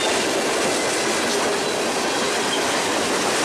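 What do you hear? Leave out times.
Freight train cars rolling past close by: a steady, loud noise of steel wheels on the rails, with faint high-pitched wheel squeal.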